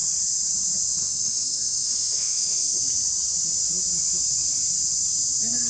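Steady, unbroken high-pitched insect chorus, even in level throughout, with faint low sounds beneath it.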